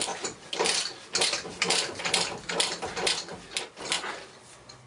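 Ratchet wrench clicking in a quick, uneven run as the front strut's top nuts are tightened to the body, fading out near the end.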